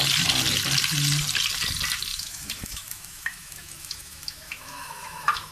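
Potli samosas deep-frying in hot oil, sizzling loudly at first, the sizzle dying away over a few seconds as they are lifted out of the oil on a perforated steel skimmer. A single sharp knock comes near the end.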